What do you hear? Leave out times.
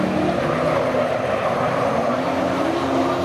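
Several V8 saloon race cars running hard around a dirt oval, their engine notes repeatedly rising and falling as the cars go through the corners and down the straights.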